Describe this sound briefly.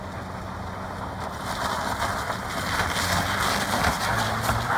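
A car driving around an icy, snowy parking lot, its engine running under a hiss of tyres on ice and slush.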